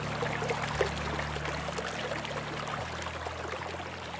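Water running and splashing steadily, with low sustained tones underneath that shift pitch about a second in and again about three seconds in; the whole starts to fade near the end.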